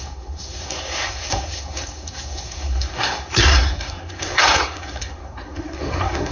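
Heavy metal knocks and clunks as a trailer axle's brake drum and hub are gripped and the axle is shifted into position. The loudest knock comes a bit past halfway, with a smaller one about a second later.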